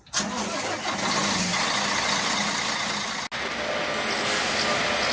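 Mercedes-Benz Travego 15 SHD coach's diesel engine running steadily as it approaches, with road noise. The sound cuts out for an instant just past halfway.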